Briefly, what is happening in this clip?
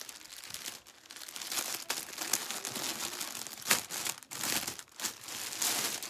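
Clothing packaging crinkling and rustling as a shirt is unwrapped by hand, with a few sharper crackles.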